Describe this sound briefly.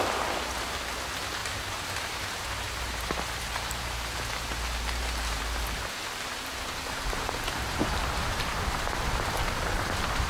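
Rain pattering steadily, with scattered sharper drops standing out, over a low rumble.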